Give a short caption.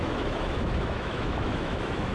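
Small surf washing up and back over the sand at the water's edge, with wind buffeting the microphone in a steady rumble.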